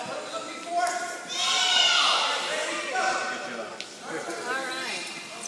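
Children's voices shouting and chattering over one another in a large gymnasium, with one loud, shrill shout about one and a half seconds in.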